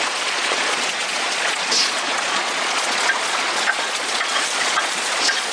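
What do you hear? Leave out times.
Fried rice sizzling in a wok over a campfire as it is stirred with a metal ladle, a steady rain-like hiss broken by scattered clicks and scrapes of the ladle against the pan.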